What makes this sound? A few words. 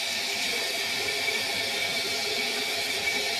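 water tap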